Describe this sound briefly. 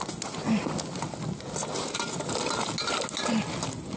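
Chopped vegetables clattering out of a metal colander into a cast iron cauldron of boiling broth.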